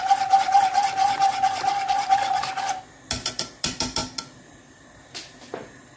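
Wire whisk beating a thin sauce in a non-stick saucepan, its wires scraping the pan in rapid strokes for about three seconds, with a steady tone running under them. A few sharp knocks follow about a second later.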